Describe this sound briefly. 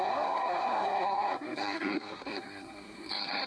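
Souness SNI-F100 portable radio being tuned across the AM band: hiss and static with short whistling tones and snatches of signal that come and go, cutting out briefly a few times as the tuning knob turns.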